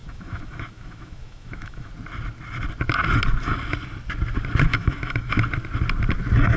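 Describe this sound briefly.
Wind rumbling on the microphone, with irregular rustling and handling noise.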